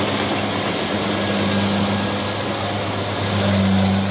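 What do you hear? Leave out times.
Kubota DC70 rice combine harvester at work: its diesel engine runs steadily under load, a constant hum with a dense mechanical rush from the cutting and threshing gear over it.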